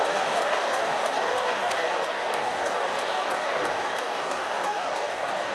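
Ballpark crowd cheering and applauding a home run, a steady wash of noise with scattered claps that eases slightly toward the end.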